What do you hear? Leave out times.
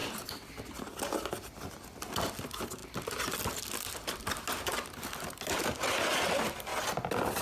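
Cardboard product box being torn open by hand.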